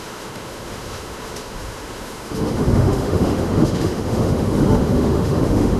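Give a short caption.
Steady rain falling.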